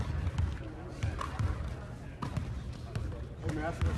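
Basketballs bouncing on a hardwood gym floor: five or six separate thuds at irregular intervals, not a steady dribble.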